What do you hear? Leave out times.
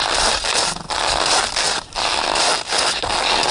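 Snow crunching and scraping against the action camera's housing, a dense crackle of small clicks.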